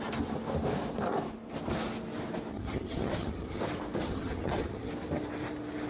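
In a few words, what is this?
paper towel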